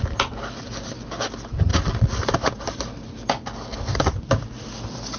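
Hands folding and tucking shut a thin cardboard kit folder: soft paper rustling with a few sharp taps and clicks, the loudest about half a second in and around three and a half seconds in.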